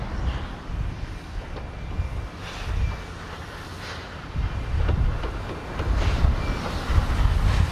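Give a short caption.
Steam locomotive dressed as Thomas the Tank Engine running close past with its string of coaches: a loud passing-train rumble with wheels clattering over the rail joints.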